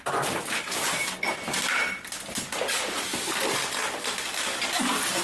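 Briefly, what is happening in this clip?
Polystyrene foam packaging being opened and handled: foam scraping against foam with short squeaks, along with plastic wrapping rustling and a few light knocks.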